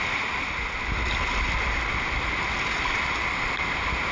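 Steady rush of whitewater rapids, with a single short click about three-quarters of the way through.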